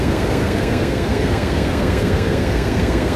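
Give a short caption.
Steady rush of a shallow mountain river flowing over stones.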